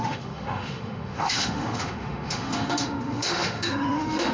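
Metal chain rattling and clinking in sharp, irregular clinks as a pit bull hangs by its jaws from the rope below it and swings.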